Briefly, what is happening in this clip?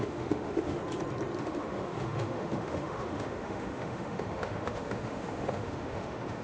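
HO-scale model train running along the track: a steady rumble with irregular clicks from wheels and rail joints and a faint wavering whine.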